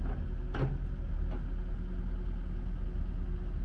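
A Caterpillar 308CR excavator's 55 hp Tier 4 diesel engine idling steadily, with a short sharp sound about a second in.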